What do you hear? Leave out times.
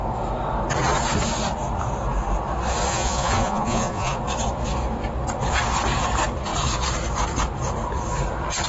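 Pages of a thick photobook being turned by hand.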